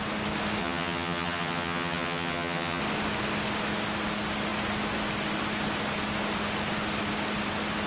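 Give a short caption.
Steady in-flight aircraft cabin noise: a constant engine drone with a low hum under a broad rush of air, not changing at all.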